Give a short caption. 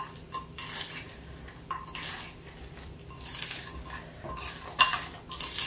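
Metal spoon stirring chicken pieces in sauce in a bowl: faint, irregular clinks and scrapes of the spoon against the bowl, coating the chicken.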